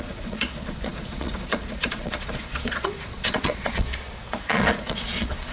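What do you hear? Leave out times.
Scattered small metallic clicks and taps of hand tools and parts being handled on an engine's belt-drive accessories.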